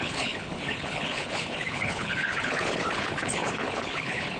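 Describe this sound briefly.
Chickens clucking and calling, mixed with the rustle and crinkle of a woven plastic feed sack being handled.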